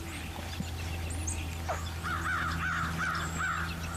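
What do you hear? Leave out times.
Birds calling and chirping.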